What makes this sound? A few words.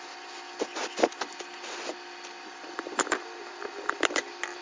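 tabletop handling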